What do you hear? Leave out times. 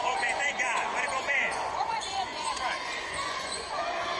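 Basketball being dribbled on a hardwood gym floor during a game, over the chatter and shouts of spectators in a large gym.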